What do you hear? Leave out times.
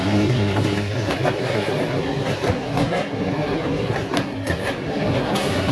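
Diesel-hauled passenger train: a low engine hum as the locomotive approaches.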